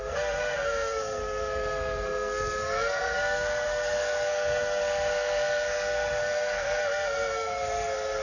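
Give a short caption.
Klondike Katie, a 1943 Baldwin 2-8-2 steam locomotive, blowing its chime whistle in one very long blast of several notes sounding together, its pitch sagging and rising several times.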